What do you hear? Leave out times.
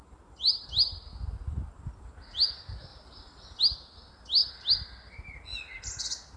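A small songbird calling.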